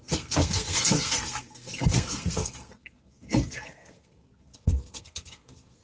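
A big catfish splashing in the water of a boat's livewell as it is put in. Heavy splashing starts about half a second in and runs for some two seconds, followed by a couple of shorter splashes.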